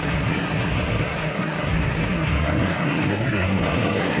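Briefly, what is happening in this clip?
Genie GTH telehandler's diesel engine running steadily, its pitch rising and falling as the boom is worked and the machine drives off.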